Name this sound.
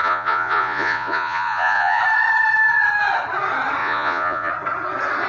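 chicken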